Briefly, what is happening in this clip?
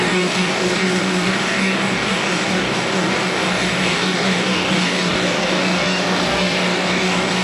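Woodland Mills portable bandsaw mill running under its gasoline engine, the blade cutting slowly along a log.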